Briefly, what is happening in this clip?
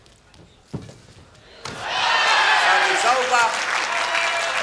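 Badminton rally.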